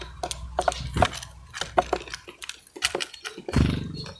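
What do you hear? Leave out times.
European greenfinch husking sunflower seeds on a wooden feeder table: an irregular run of sharp clicks and cracks as its beak splits the shells and pecks the boards.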